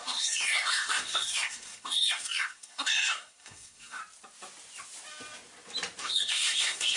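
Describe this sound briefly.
Chickens clucking and calling continuously in many overlapping short, high calls.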